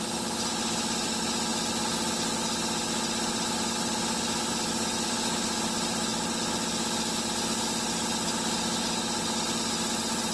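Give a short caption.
Steady machine hum with several steady tones, from the paint booth's running equipment, under the hiss of compressed air from a gravity-feed spray gun spraying primer.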